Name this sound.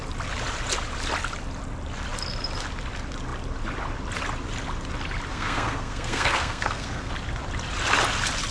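water lapping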